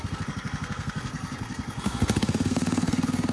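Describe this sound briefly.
Predator 459 single-cylinder engine of a crosskart buggy running under way through its CVT torque converter.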